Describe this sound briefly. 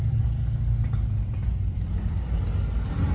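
Drag-racing muscle car engines rumbling loudly at the starting line.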